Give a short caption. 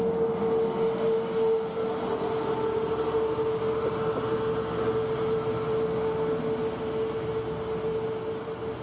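Network Rail Test Train coaches rolling past at low speed, the wheels rumbling and clicking over the rail joints, with a steady high-pitched whine throughout.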